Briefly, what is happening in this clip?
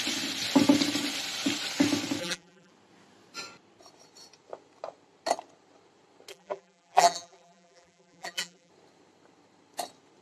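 Sliced onions dropped into hot coconut oil sizzling loudly, the hiss settling to a steadier frying sizzle as a spoon stirs and clinks against the pan. After a sudden cut, scattered light clicks of shallot and ginger pieces in a steel bowl.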